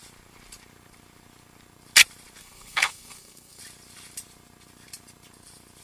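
Two sharp knocks about a second apart, then a few faint ticks: a mountain bike and its mounted camera jolting over a rough trail.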